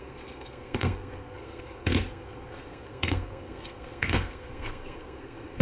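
Hard plastic card cases clacking as they are handled and set down on the table: five sharp clacks about a second apart, the last the loudest with a dull thump.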